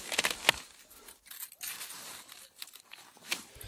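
Skis crunching and scraping over a hard, frozen snow crust. The crunching is loudest and densest in the first second, then thins out to faint scattered crunches.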